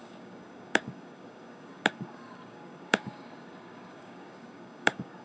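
Four clicks of a computer pointing device's button against near silence, each a sharp press followed a split second later by a softer release.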